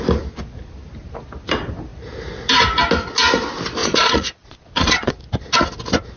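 Kitchen tongs clicking and scraping against the metal basket of an air fryer as baked cinnamon rolls are lifted out, in a run of short irregular clicks, busiest from about two to four seconds in.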